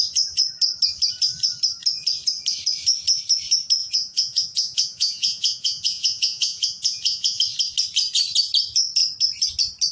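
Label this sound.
lovebird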